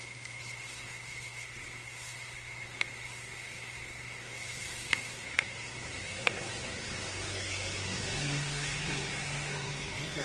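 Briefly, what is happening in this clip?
Domestic cat purring steadily close by.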